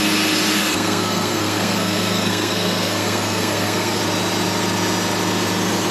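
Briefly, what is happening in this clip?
Wood-Mizer LT70 bandsaw mill running steadily, its band blade cutting lengthwise through a black walnut log as the saw head travels down it. The engine hum and cutting noise stay even.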